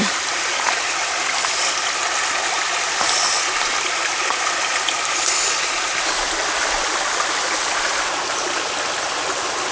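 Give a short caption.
Shallow stream running over stones.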